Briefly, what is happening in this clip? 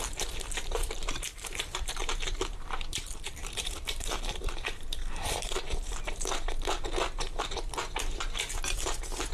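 Close-miked eating: biting and chewing crisp fried skewered food with spicy noodles, a dense run of small crunches and crackles.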